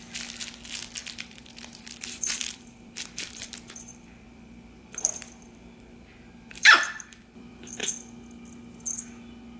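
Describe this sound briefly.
A Shih Tzu puppy giving short, scattered yips and small barks.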